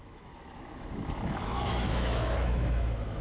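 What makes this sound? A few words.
wind noise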